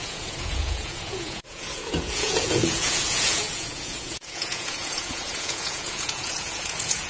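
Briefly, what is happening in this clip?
Marinated chicken leg pieces frying in oil in a large frying pan: a steady sizzle and crackle.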